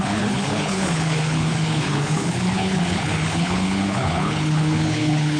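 Demolition derby cars' engines revving, their pitch rising and falling as the cars push and shove against each other.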